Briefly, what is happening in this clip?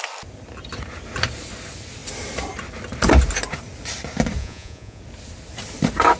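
Adjustable wrench clicking and clinking on the steel plate and 3/8 all-thread bolts of a homemade gearshift knob puller as the bolts are tightened in turn, jacking a pressed-on shift knob up its shaft.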